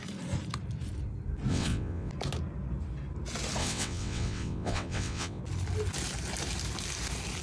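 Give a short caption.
Hands packing a parcel: bubble wrap and plastic packaging crinkling and rustling, with tearing of packaging and scattered sharp clicks, all faint.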